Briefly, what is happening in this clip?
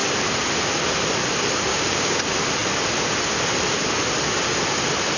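Waterfall pouring down a rock face into a small plunge pool: a steady, even rush of falling water.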